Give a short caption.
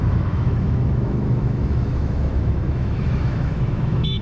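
Motorcycle engines running steadily.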